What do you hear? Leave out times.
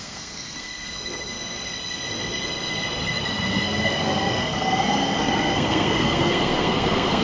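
Stockholm metro train running.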